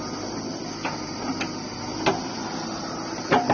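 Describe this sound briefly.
JCB 3DX backhoe loader's diesel engine running steadily while the backhoe digs and dumps soil, with scattered sharp clanks and knocks from the bucket and the earth it moves.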